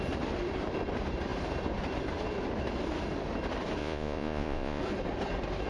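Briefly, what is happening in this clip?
Freight cars of a long mixed freight train, lumber flatcars and autoracks, rolling steadily past at close range: continuous wheel-on-rail noise with no break, and a faint steady high tone underneath.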